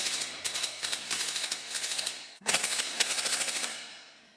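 Airsoft M4-style rifles firing long fully automatic bursts, a fast, even rattle of shots. One burst cuts off suddenly about two and a half seconds in, and another starts at once and fades away.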